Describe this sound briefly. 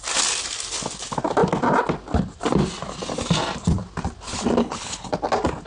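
Card and cardboard being handled: stiff paper inserts rustling and sliding and a cardboard box being shifted and opened.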